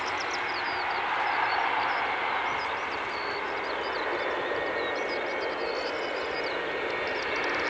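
Boeing 757-223 airliner's Rolls-Royce RB211 jet engines running with a steady rushing sound as the jet rolls along the runway after landing, growing slightly louder near the end as it comes closer.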